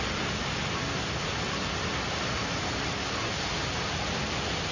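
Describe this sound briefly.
Athabasca Falls: the Athabasca River pouring over the falls and churning in the plunge below, a loud, steady rushing of water with a deep low rumble.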